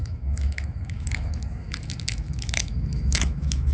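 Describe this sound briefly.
Crinkly plastic wrapper of a Jelly Mazza guava jelly sweet crackling and rustling as it is handled and opened by hand, in many small sharp crackles.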